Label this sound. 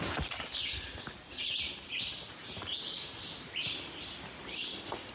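insects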